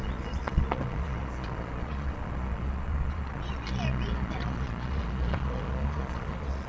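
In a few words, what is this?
ambience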